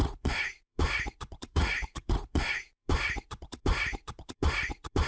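Looping beatbox-style percussion: kick-like thumps and short hissing snare-like hits in a steady rhythm that repeats about once a second.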